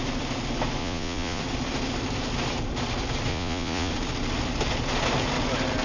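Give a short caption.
Steady hum of a vehicle idling, heard from inside the cabin.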